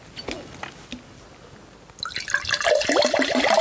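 About halfway through, water starts gurgling and glugging in a handheld plastic bottle, a quick run of small clicks and gurgles after a near-silent start.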